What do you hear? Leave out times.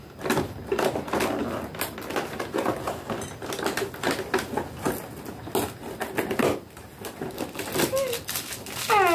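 Cardboard and paper packaging being handled and opened: a run of small irregular crinkles, clicks and rustles.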